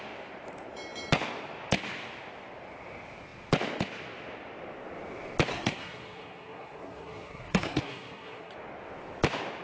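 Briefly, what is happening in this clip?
Winda Fireworks 'Broken Heart' 8-shot 200-gram cake firing its shots one after another.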